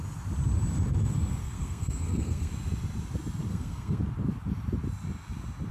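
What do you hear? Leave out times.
Small radio-controlled autogyro with an electric motor taking off and flying, heard as a faint high whine over an uneven low rumble that swells and fades.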